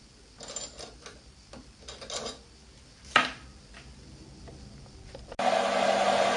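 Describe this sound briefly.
Scattered clicks and a few sharp knocks of metal parts being handled and set up.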